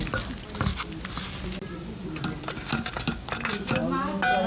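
Hand mixing flour batter in a steel bowl: soft squelching and scraping with scattered clicks and taps against the metal. About four seconds in there is a sharp knock, the loudest sound, with a short chirping, voice-like call around it.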